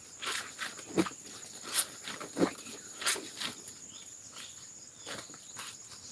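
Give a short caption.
Laundry being hand-washed in a plastic basin: a wet garment is lifted, squeezed and dropped back into the water, giving soft, irregular splashes and squelches. Insects, such as crickets, hum steadily and high in the background.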